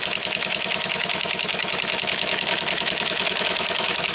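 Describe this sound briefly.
DeWalt DCF899 cordless impact wrench on its first, lowest-torque setting, driving a 5-inch lag bolt into a wooden board. Its hammer mechanism gives a rapid, steady rattle of impacts that does not slow.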